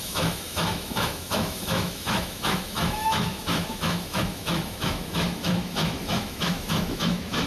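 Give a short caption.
Steam locomotive pulling away.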